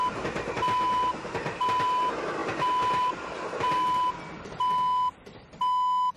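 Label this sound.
railroad crossing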